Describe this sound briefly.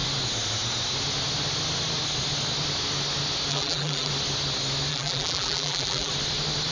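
UDI U818A quadcopter's electric motors and propellers whining steadily, heard up close from the onboard camera.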